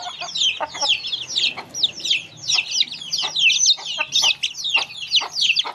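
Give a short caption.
Aseel chicks peeping nonstop in a dense chorus of short, high, falling calls.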